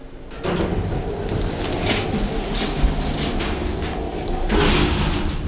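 Elevator car arriving and its sliding stainless-steel doors opening. A rumbling, clattering noise starts suddenly about half a second in, and a louder burst of noise comes near the end.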